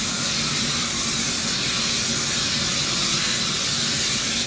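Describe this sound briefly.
Kärcher steam cleaner jetting steam with a steady, loud hiss as it dissolves baked-on kitchen grease.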